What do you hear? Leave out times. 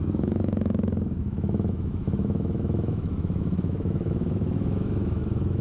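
The single-cylinder engine of a BMW G310 GS motorcycle running steadily at low speed, heard from the rider's seat.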